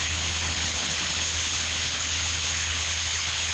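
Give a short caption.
A huge flock of European starlings passing overhead.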